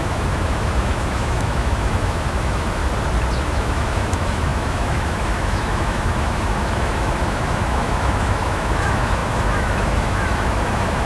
Soundscapes > Nature
Town Ambiance
Capturing the ambiance on a sunday morning in a small town. Location is close to a river bank which it can be heard and a church nearby, throughout this clip the ambiance slightly changes because of the sound recorders reposition. in this clip you can hear: #1:18 church bell #2:49 train in the distance #8:20 stranger passing by on a gravel path #11:50 & #21:00 heavy farming machinery and finishing with another church bell.
cars, machinery, ambiance, distant, morning